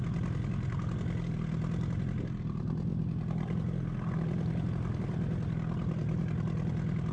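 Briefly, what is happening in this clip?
Boat's outboard motor running steadily while trolling, a constant low hum with no change in speed.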